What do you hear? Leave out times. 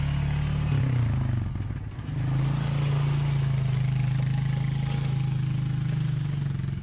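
Honda Rancher ATV's single-cylinder engine running as the quad drives back and forth pushing a front-mounted snow plow, its revs holding steady for stretches and rising and falling several times.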